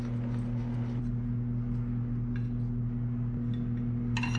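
Steady low hum, with a few light metallic clinks of wrenches on an oil cooler line fitting. The loudest clinks, with a short ring, come a little before the end.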